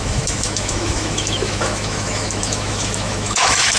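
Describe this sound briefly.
African elephant drinking from a swimming pool: water trickling and splashing as its trunk draws water up and lets it run back into the pool. Several short splashes.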